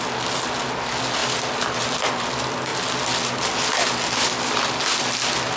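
Clear plastic shipping bag crinkling and rustling as hands pull and stretch it to get it open, with a sharp crackle about two seconds in and another near four seconds. A steady low hum runs underneath.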